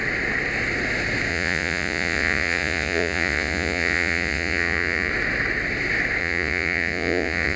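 Fire hose nozzle spraying a steady stream of water onto an excavator, a loud, even hiss over a low rumble.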